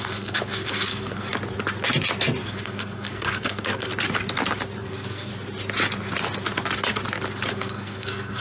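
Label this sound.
paper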